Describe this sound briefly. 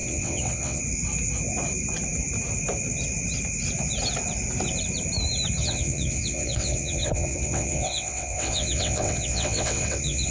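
Small caged birds chirping in quick, short calls over and over, above a steady high-pitched drone.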